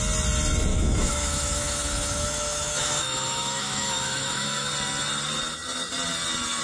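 Cordless circular saw cutting through a rusty steel sheet: a loud, steady, high-pitched whine of the blade in the metal.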